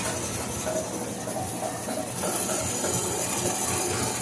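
Dunlap bandsaw test-running on a newly fitted blade: a steady electric-motor hum under a hiss from the blade and wheels. The hiss grows brighter a little over halfway in.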